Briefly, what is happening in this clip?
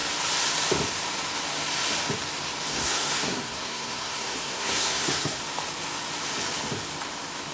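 Mashed vegetable mixture sizzling as it fries in a nonstick wok.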